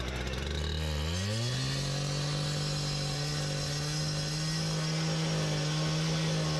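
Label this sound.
cut-off saw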